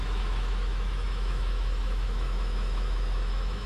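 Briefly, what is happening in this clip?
1997 Ford F-Super Duty truck engine idling steadily, heard from inside the cab.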